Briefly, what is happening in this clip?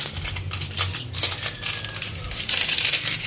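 Pan of small trevally with garlic, onion and ginger sizzling and crackling over the heat.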